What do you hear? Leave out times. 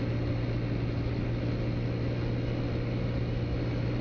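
The small four-stroke 100cc engine of a Taotao Zummer scooter, running at a steady cruising speed with a constant low drone. Steady wind and road noise rush over the microphone.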